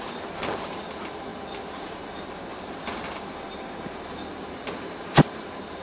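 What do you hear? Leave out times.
Inside a Wright Eclipse single-deck bus.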